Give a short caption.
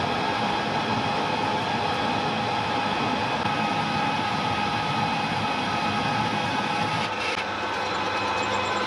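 Metal lathe turning a steel shaft with a carbide insert tool, taking roughing cuts. It runs steadily with a high whine of several steady tones.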